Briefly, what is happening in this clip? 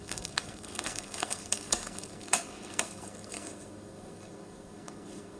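Wire balloon whisk stirring egg yolks into stiff meringue in a glass bowl, its wires clicking and tapping against the glass.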